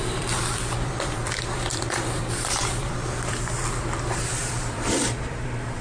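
Foil trading-card packs crinkling and rustling as they are handled and restacked, with scattered light clicks, over a steady low hum.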